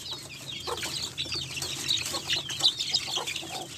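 A flock of young chickens peeping and clucking in many short, high calls, with a few short knocks from the coop's wooden door as it is unlatched and opened.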